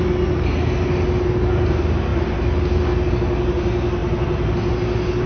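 Steady indoor room hum: even ventilation noise with a low rumble and one constant humming tone, with no other events.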